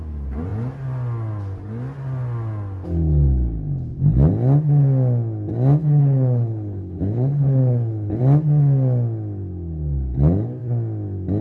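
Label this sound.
car exhaust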